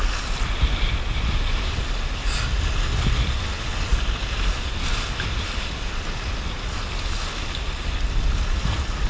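Strong wind buffeting the microphone as a low, steady rumble, over the hiss and splash of water rushing along the hull of a Sunfish sailboat on a fast reach in heavy wind.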